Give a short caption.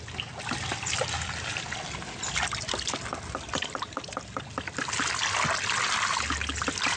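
Water trickling and splashing as a perforated plastic colander is dipped, tilted and lifted in a basin of water.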